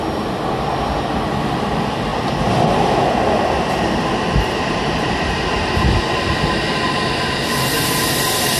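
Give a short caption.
Odakyu Line electric commuter train pulling into an underground station platform and braking to a stop: running rumble of wheels and motors with steady high whining tones.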